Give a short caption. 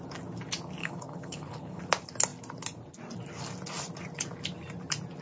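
A person chewing mouthfuls of mutton curry and rice eaten by hand, with many short wet mouth clicks and lip smacks.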